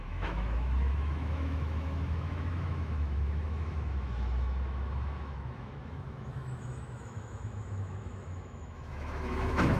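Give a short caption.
Side-loader garbage truck working: its diesel engine repeatedly revs up and settles to drive the hydraulic bin-lifting arm, with pitch rising and falling. A few sharp hisses and knocks come as bins are lifted and tipped.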